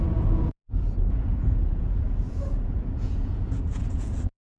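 Road and engine noise heard inside a moving pickup truck's cab: a steady low rumble, with a brief gap just under a second in. It cuts off suddenly near the end.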